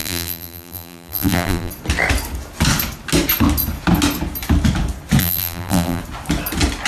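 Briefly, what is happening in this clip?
A dog playing with a toy on a hardwood floor.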